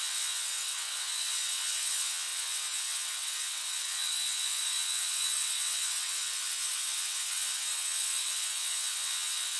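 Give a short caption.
Miter saw with a TCT (tungsten-carbide-tipped) metal-cutting blade cutting through steel: a loud, steady, high-pitched grinding screech with a constant whine.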